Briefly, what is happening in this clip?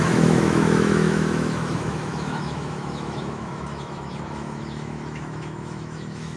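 A motor vehicle's engine passing by.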